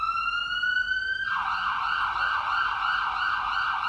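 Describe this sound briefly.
Emergency vehicle siren.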